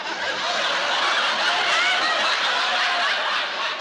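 Audience laughter: a loud, crowd-wide swell of laughing that builds just after the start and eases off near the end.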